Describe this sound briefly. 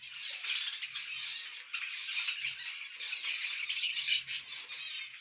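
A flock of zebra finches calling all together, a dense unbroken chatter of many short overlapping high calls.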